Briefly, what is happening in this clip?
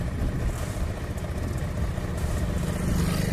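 Motorcycle being ridden along a paved road, its engine running steadily under wind and road rumble.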